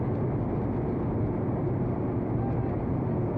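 Steady jet airliner cabin noise heard from inside the passenger cabin: the even drone of the engines and the rushing air, with no breaks.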